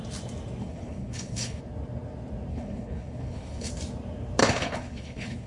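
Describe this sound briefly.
Kitchen prep noises: light clicks and rustles of utensils and packaging being handled over a glass bowl.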